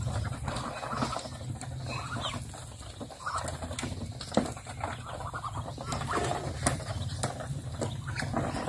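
Muscovy ducks and chickens feeding: many quick pecking clicks and short soft calls, with one louder click about halfway through, over a low steady rumble.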